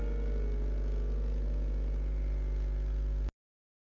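Santoor strings ringing out and slowly fading after the final struck notes, over a steady low hum; the sound cuts off abruptly about three and a half seconds in.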